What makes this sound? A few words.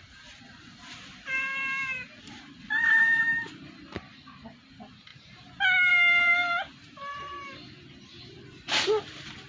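cat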